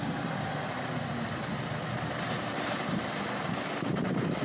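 Mercedes-Benz Actros truck engine running as the lorry drives out past a gate, with louder uneven rumbling near the end.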